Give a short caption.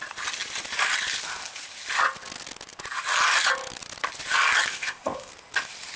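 Steel hand trowel drawn over fresh, wet concrete in repeated strokes, a rasping scrape with each pass as the slab surface is finished by hand.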